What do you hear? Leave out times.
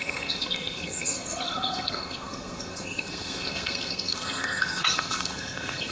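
Small birds chirping and singing on and off over a faint steady hum.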